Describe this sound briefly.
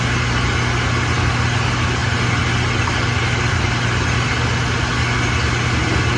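Steady low hum with an even hiss from running aquarium equipment, with no change throughout.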